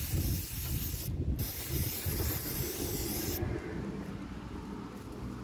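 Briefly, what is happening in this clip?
Aerosol brake cleaner sprayed in three hissing bursts.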